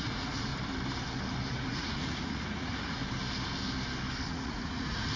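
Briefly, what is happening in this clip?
AgustaWestland AW101 helicopter running on the ground, its three turboshaft engines whining steadily under the turning main and tail rotors.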